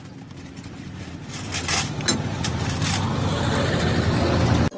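A motor vehicle's engine running, growing steadily louder, then cut off abruptly near the end. There is a sharp click about two seconds in.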